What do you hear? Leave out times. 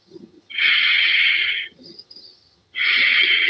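A woman breathing audibly and evenly while straining to hold a side plank.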